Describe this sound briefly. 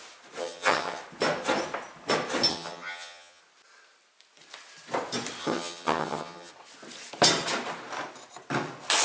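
Plastic car fuel tank being forced out from under the car.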